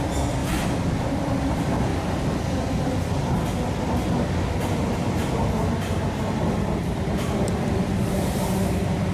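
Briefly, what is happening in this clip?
ER2T electric train coach heard from inside while running: a steady, loud rumble of wheels on the rails.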